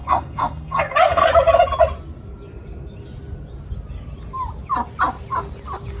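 Domestic tom turkeys gobbling. A quick series of short calls builds into a loud rattling gobble about a second in, and another run of short calls comes near the end.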